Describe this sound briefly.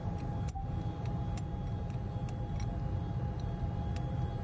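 Steady drone of running ship engine-room machinery with a constant high whine, over scattered light metallic clicks as the fuel pipe fittings are handled and threaded by hand.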